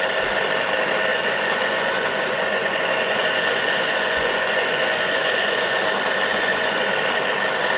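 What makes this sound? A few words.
electric cultivator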